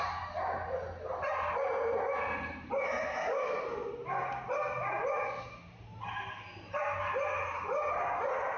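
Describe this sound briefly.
Dogs barking and yipping over and over in short bunches with brief pauses between.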